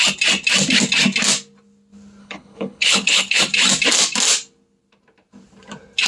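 Red cordless impact wrench running lug nuts onto a wheel's studs: three bursts of rapid hammering rattle, each a second and a half to two seconds long, with short pauses between them and the tool's motor humming steadily underneath.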